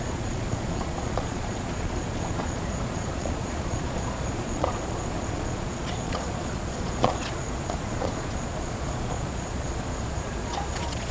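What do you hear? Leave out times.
Steady, high-pitched trilling of insects, one thin unbroken tone, with a scattering of faint short clicks and taps.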